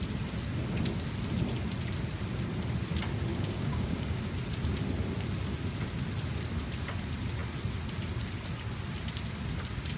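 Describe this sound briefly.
Heavy rain pouring onto pavement, steady throughout, with many sharp drop ticks over a continuous low rumble.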